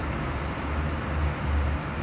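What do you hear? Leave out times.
Steady road traffic on a multi-lane highway: cars and trucks passing.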